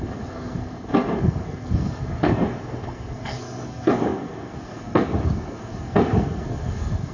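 Firework battery (cake) going off in the sky: seven sharp bangs, spaced about a second to a second and a half apart, each trailing off in a short echo.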